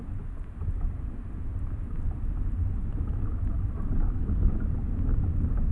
very strong wind. contact microphones placed amongs the trunks of the bush. at the same time I am recording atmospheric VLF emissions